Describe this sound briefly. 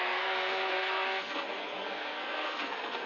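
Subaru Impreza WRX STI rally car's turbocharged flat-four engine, heard inside the cabin, driven hard on a snowy stage.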